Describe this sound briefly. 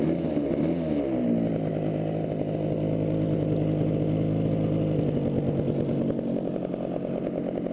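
Internal-combustion engine of a radio-control Ultimate biplane running at idle.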